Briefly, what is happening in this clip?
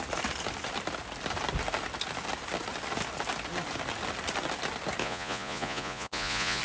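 Steady rain falling, with a few scattered knocks.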